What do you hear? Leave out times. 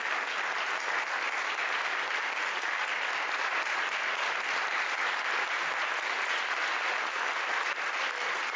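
Concert audience applauding steadily.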